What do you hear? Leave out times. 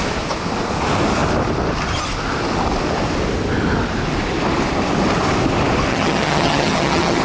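Surf washing in over shallow water, with wind buffeting the microphone.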